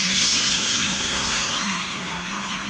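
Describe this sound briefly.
N-scale model train running on the track.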